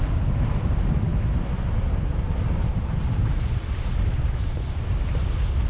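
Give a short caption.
Wind buffeting the microphone during a fast downhill run on snow, a steady low rumble, with the shifting hiss and scrape of edges carving packed snow.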